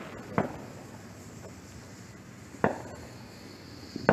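Fireworks going off as three separate sharp bangs, spread unevenly over a few seconds.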